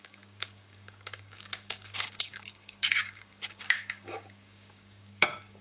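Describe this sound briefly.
Eggs being cracked on the rim of a glass bowl: sharp taps of eggshell on glass.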